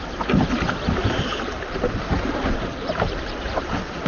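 River water rushing and lapping around a wooden Dunajec raft as it drifts downstream, with a few sharp knocks, the loudest about half a second in.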